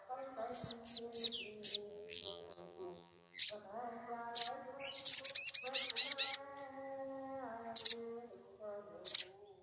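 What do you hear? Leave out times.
Sunbird singing.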